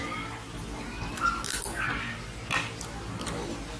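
A man chewing a mouthful of chicken curry and rice, with several sharp, wet mouth clicks and smacks.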